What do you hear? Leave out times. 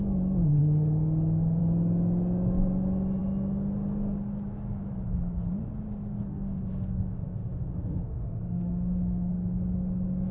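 Dodge Challenger SRT Hellcat Redeye's supercharged 6.2-litre V8 running continuously under way on a wet track, its engine speed drifting gently up and down.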